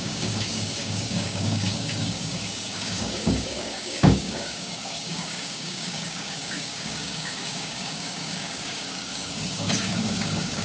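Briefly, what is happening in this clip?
Tap water running in a sink as a glass bong is rinsed of salt and alcohol. Two sharp knocks stand out.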